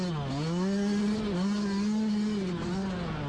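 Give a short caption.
2017 Yamaha YZ125's 125cc two-stroke single-cylinder engine running hard at high revs under load. The revs dip sharply several times and pick straight back up.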